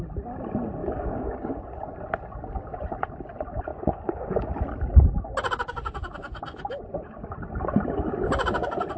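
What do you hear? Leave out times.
Underwater sound picked up by a camera submerged in a swimming pool: muffled, low gurgling and bubbling as swimmers move in the water.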